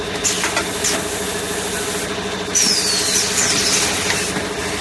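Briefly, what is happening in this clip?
Semi-automatic kitchen towel roll packing machine running, with a steady mechanical hum and scattered clicks.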